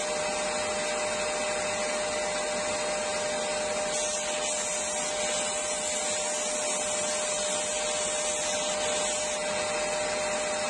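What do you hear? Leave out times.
Parkside PBTS 370 B2 belt and disc sander's induction motor running steadily while a piece of fir wood is pressed against its 80-grit sanding disc to round the corners, mixed with a vacuum cleaner running on the dust port. A steady tone sits under the even hiss of motor, vacuum and sanding.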